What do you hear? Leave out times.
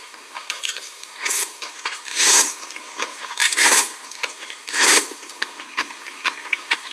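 Close-miked eating sounds of a person eating mul-naengmyeon, Korean cold noodles in broth.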